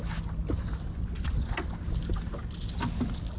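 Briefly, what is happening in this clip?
Boat engine running steadily at a low hum, with many short clicks and splashes over it from the moving boat.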